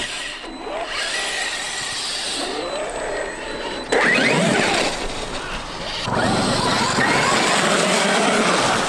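Traxxas X-Maxx electric RC monster truck driving hard, its brushless motor whining up and down in pitch with the throttle. The level jumps suddenly a little under four seconds in, and tyres churn noisily over the ground near the end.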